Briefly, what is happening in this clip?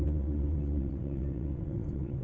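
Diesel engine of a DAF truck heard from inside the cab, a steady low rumble as the truck pulls slowly away.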